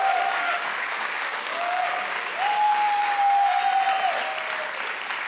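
Audience applauding and cheering, with drawn-out whoops rising over the clapping.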